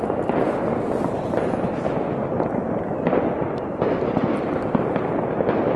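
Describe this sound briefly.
Fireworks and firecrackers going off all around: a steady din of many overlapping crackles and bangs.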